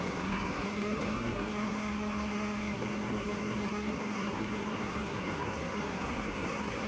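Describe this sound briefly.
Heavy diesel engine of earthmoving machinery running steadily.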